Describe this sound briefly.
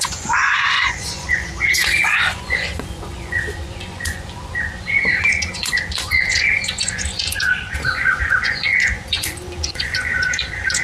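Birds calling in short repeated chirps and squawks, over scattered sharp clicks and knocks.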